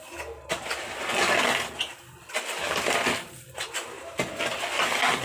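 Shovel scraping and scooping into loose soil and rubble, a few gritty scrapes with sharp clicks of stones between them.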